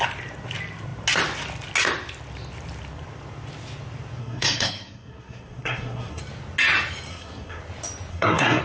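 A metal spatula scrapes and knocks against the side of an aluminium cooking pot while vegetables are stirred, then a few more kitchenware clatters follow. There are about six sharp knocks in all, the loudest about four and a half seconds in and near the end, over a steady low hum.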